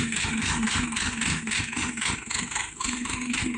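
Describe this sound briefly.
Engine of a tracked farm carrier loaded with rice bags running steadily.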